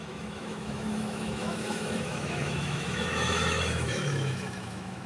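Engine noise of a passing motor vehicle: it swells for about three and a half seconds, then fades, its pitch dropping as it goes.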